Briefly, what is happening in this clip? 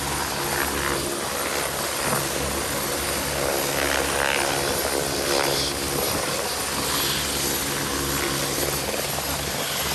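Helicopters running at close range: a steady rotor beat under a high, thin turbine whine. One helicopter hovers low and lifts away while a twin-engine AgustaWestland AW109 turns its rotor on the pad.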